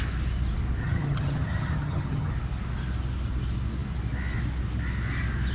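Crows cawing now and then, short calls a second or so apart, over a steady low rumble of wind on the microphone.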